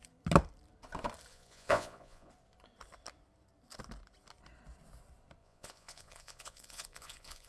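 Foil wrapper of a trading card pack crinkling and tearing as it is opened, a dense crackle from about five and a half seconds in. Before that, a few sharp knocks, the loudest about half a second in.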